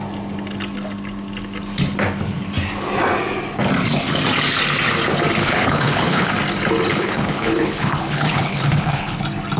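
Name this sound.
pouring water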